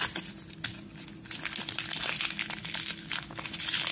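Foil trading-card pack wrapper crinkling as it is handled, with a few light clicks at first and a denser crackle from about one and a half seconds in.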